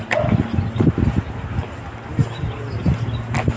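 Irregular low thumps and knocks with a few sharp clicks: footfalls and handling noise on a handheld phone's microphone carried on foot.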